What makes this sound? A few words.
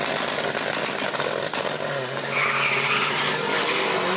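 race car engine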